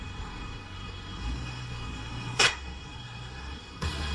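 Bus engine running with a steady low rumble, with a short horn toot about two and a half seconds in. The engine noise grows louder suddenly about four seconds in.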